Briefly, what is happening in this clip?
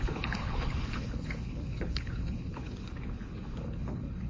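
Wind buffeting the microphone over water sounds around a kayak on the open ocean, a steady low rumble, with scattered short knocks and clicks.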